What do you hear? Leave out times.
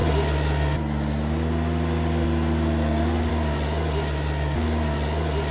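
Engine of a Vermeer PTX44 ride-on utility tractor running steadily under load.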